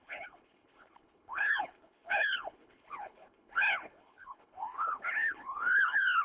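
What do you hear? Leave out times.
Newborn kittens mewing.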